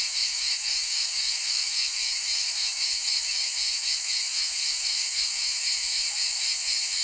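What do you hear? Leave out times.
A steady, high-pitched chorus of insects buzzing.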